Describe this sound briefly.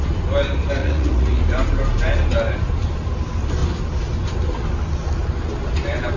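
Cabin sound inside a moving Alexander Dennis Enviro400 MMC bus.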